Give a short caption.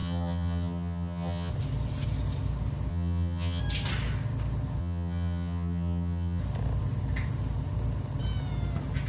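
Kittens mewing repeatedly.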